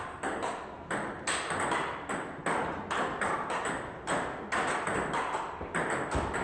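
Table tennis balls clicking off paddles and table tops in fast rallies, about three hits a second, each click with a short room echo.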